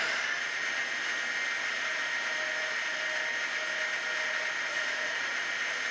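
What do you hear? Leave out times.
A 14-flute shell mill spinning at 4000 rpm, thread-milling a buttress thread into aluminum on a CNC lathe: a loud, steady, high-pitched whine with cutting hiss.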